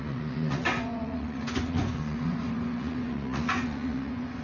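Interior of a standing ZiU-682G trolleybus: a steady electrical hum from its onboard equipment, with a few sharp clicks and knocks about one, two and nearly four seconds in.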